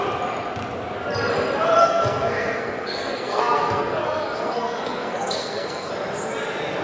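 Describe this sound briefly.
Basketball game sound in a large gym: a basketball being dribbled, sneakers squeaking on the hardwood court with short high squeaks scattered through, and voices of players and spectators calling out, all with hall echo.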